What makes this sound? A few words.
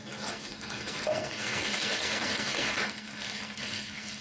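piping bag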